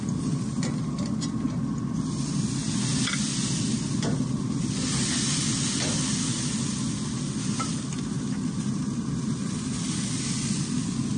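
Steaks sizzling on the hot grates of a pellet grill over a steady low rumble, with a few sharp metal clicks as tongs grip them and lift them off the grate.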